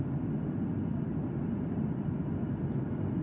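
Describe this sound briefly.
Cabin noise of a Boeing 737 MAX 8 in cruise, heard inside the cabin from a window seat: a steady, low rush of airflow and CFM LEAP-1B engine noise with no change.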